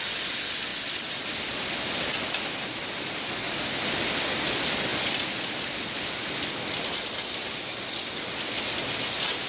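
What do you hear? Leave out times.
Steady machinery noise on a factory floor, a rotary parts feeder running among metal-forming machines, with a constant high hiss.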